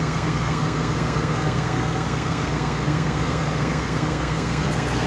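A steady low engine drone under an even noise, with no breaks or sudden sounds.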